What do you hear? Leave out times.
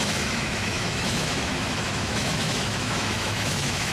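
Double-stack intermodal train's loaded container well cars rolling past: a steady rumble and clatter of steel wheels on rail.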